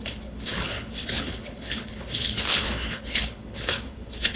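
Curly kale leaves torn off their stems by hand: a string of short, crisp rips and leafy rustles, irregular, about two a second.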